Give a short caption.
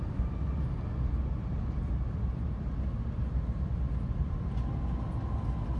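Cabin running noise of a Kyushu Shinkansen 800 series train at speed: a steady low rumble with a faint whine that falls slowly in pitch as the train slows.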